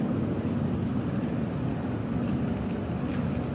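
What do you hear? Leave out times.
Steady low rumble of an underground metro station heard from a moving escalator, with no distinct knocks or tones standing out.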